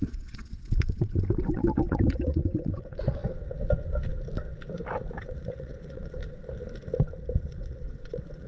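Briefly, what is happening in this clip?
An engine running steadily over splashing, gurgling water noise.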